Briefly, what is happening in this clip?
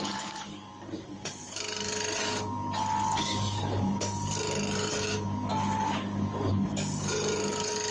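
Powder bag-packing machine with a screw feeder running through its cycle.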